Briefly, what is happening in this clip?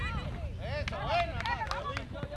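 Shouts and calls from players and spectators across an open soccer field, overlapping and unintelligible.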